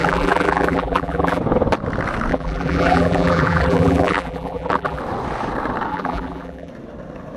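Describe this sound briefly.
Skateboard wheels rolling over hard ground, with sharp clacks of the board hitting the ground many times.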